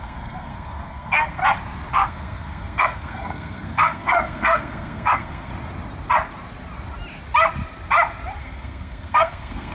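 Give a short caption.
Rutting elk: bouts of short, sharp clacks and yips.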